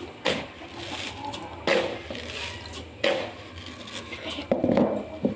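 Kitchen handling noise: a plastic container knocking against a rice-cooker pot while sugar is added. There are several sharp knocks, about one every second and a half, then a quick cluster of knocks near the end.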